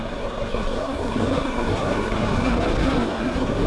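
BMW G 310 GS's single-cylinder engine running under way, its pitch climbing slowly as the bike gathers speed, with wind rumble on the helmet microphone.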